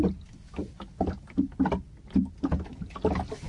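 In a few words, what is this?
boat hull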